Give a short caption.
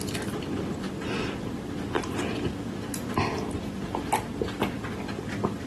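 A person drinking the leftover chocolate-flavoured water from a cereal bowl.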